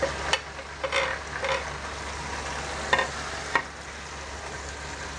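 Sliced onions frying in hot oil in a metal kadai, sizzling steadily. A perforated metal ladle stirs them, scraping and clinking against the pan a handful of times in the first four seconds.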